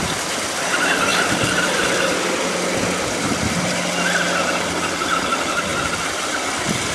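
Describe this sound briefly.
Axial Wraith RC rock crawler's electric motor and drivetrain gears whining as it drives over rock and gravel, the whine wavering in pitch with throttle.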